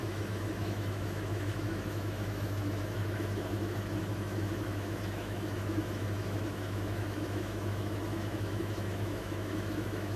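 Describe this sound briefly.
Air-driven aquarium sponge filter bubbling steadily, with a low steady hum underneath.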